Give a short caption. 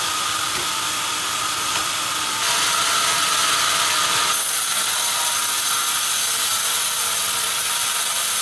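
Band sawmill running, its blade cutting lengthwise through a log on the carriage with a steady high hiss and whine.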